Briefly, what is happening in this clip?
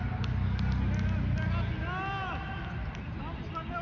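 Distant, indistinct voices of cricket players calling across an open field.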